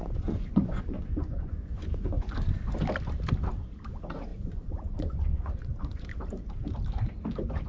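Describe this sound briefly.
Knocks, thumps and footsteps on a bass boat's deck over a low wind rumble on the microphone while a northern pike is handled and lowered over the side.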